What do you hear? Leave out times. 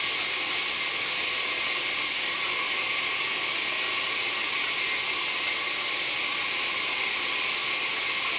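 Band sawmill cutting through a large log: a steady hiss of the blade in the wood over the machine's running noise, with faint steady tones, unchanging throughout.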